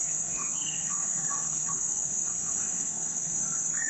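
A steady, high-pitched insect chorus drones from the riverbank forest, with a few faint short whistled notes over it.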